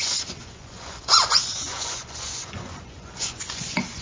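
Torque wrench tightening a rear shock's upper mount bolt under load: squeaks and rasps as the bolt turns, with a few short clicks near the end.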